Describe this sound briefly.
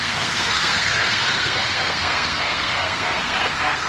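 Lionel O scale model train engine running on the track: a steady rushing mechanical noise.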